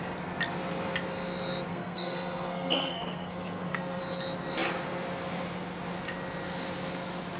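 Surface grinder's wheel grinding a steel block on a light half-thousandth down-feed, sparks flying: a steady motor hum under a high grinding hiss and whine that fades and returns as the table carries the part under the wheel.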